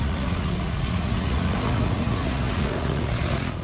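ATV engine running hard under heavy load as the four-wheeler churns through deep mud, its pitch wandering slightly.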